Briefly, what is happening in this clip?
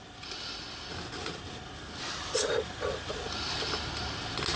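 Small steel hand tools clinking and scratching on a steel block as it is marked out with a scriber and dividers: irregular light clicks and short scrapes.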